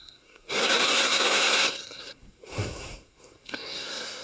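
Aerosol freeze spray (ice spray) hissing: one strong burst of about a second, then a few shorter, weaker puffs, chilling a part so it shrinks for a tight fit into the engine case. A single click near the end.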